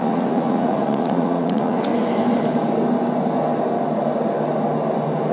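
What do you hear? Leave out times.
Steady low rumble and hum of road-traffic-like noise, with no voices, played back from a recorded phone call.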